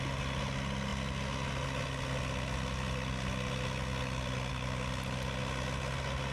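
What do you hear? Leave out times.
Vintage tractor engine running steadily under load as it slowly drags a pulling sled, a low, even note that holds without revving.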